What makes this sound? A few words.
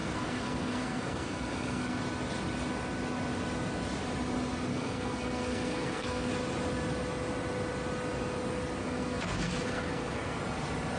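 baler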